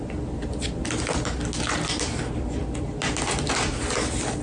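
Packaging of a mailed vinyl record being worked open by hand: faint crinkling and scraping of cardboard and tape, with a few short sharp clicks.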